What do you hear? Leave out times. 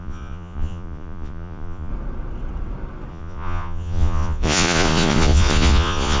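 Low rumble of a moving vehicle.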